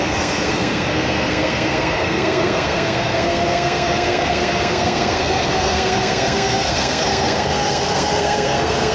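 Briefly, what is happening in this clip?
Hokuriku Shinkansen high-speed train pulling out of the station: its traction motors whine in a slowly rising pitch as it gathers speed, over a steady rush of the passing train.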